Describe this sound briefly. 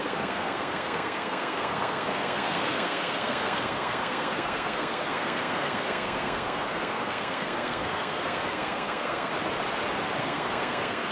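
Small mountain stream rushing over rocks through riffles.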